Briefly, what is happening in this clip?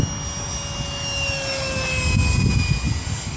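Freewing 64mm electric ducted fan F-105 Thunderchief RC jet flying by low: the fan's high whine holds.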